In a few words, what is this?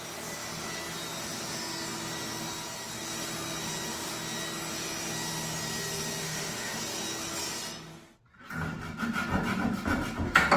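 table saw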